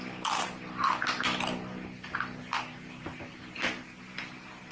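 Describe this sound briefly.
Crunchy coated mixed nuts (Ding Dong coated peanuts and corn kernels) crunching: about eight sharp crunches at uneven spacing.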